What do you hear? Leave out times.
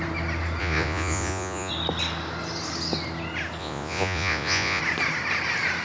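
Birds chirping over a low steady hum.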